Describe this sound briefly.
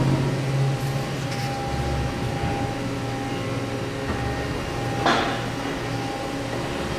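Workshop background: a steady machinery hum, broken by several sharp knocks and clanks of tools being worked.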